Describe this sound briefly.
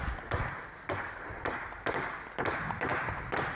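Table tennis balls bounced repeatedly on bats, alternating the forehand and backhand sides.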